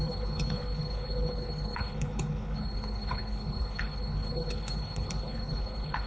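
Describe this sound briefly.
Scattered, irregular clicks of a computer mouse and keyboard, about fifteen of them.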